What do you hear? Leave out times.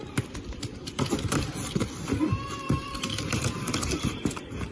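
A utility knife slitting the packing tape and cardboard of a large carton, with scraping and light knocks on the cardboard.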